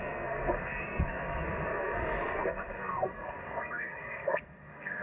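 Ham radio transceiver's speaker giving out receiver hiss, cut off above about 3 kHz, with several whistling tones that glide up and down in pitch as the tuning knob is turned across signals.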